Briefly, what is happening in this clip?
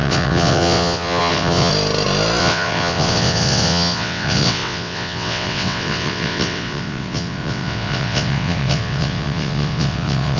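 Trials motorcycle engine revving up and down over and over as it is ridden slowly through a rocky section, its pitch rising and falling with the throttle.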